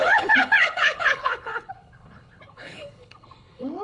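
A woman laughing hard: a quick run of high 'ha' syllables that dies away after about two seconds, followed by a quieter stretch with a short rising vocal sound near the end.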